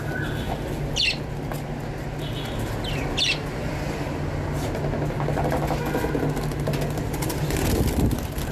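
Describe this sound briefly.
Lovebirds giving a few short, high chirps while being moved from a cardboard box into a wire cage.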